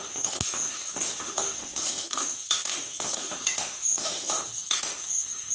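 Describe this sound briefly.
Peanuts frying in hot oil in a wok.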